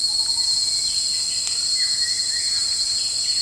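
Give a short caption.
Forest birds calling over a steady high-pitched drone of insects.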